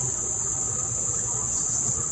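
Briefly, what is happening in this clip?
Continuous high-pitched shrill insect chorus holding steady, with a fainter lower steady tone beneath and faint scattered short chirps and ticks.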